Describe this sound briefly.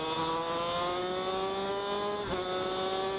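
Yamaha TZ250 two-stroke road-racing motorcycle engine at race pace, heard from the bike itself.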